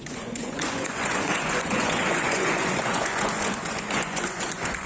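Applause from a seated audience in a large hall: many hands clapping, building up about a second in and thinning out near the end.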